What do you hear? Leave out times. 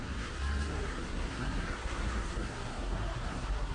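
City street traffic on wet roads: cars passing with a hiss of tyres over a steady wash of noise.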